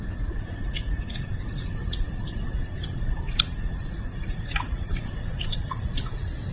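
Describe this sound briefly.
Steady high-pitched drone of insects (crickets or cicadas).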